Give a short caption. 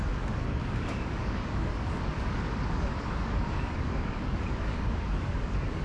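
Steady low rumble of city traffic heard across the park, with a few faint high chirps.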